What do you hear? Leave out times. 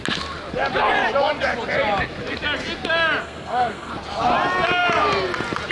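Players and spectators at a baseball game shouting and calling out, with no clear words, through most of the stretch.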